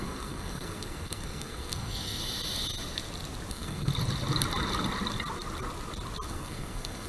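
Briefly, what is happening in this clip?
Scuba diver breathing through a regulator underwater.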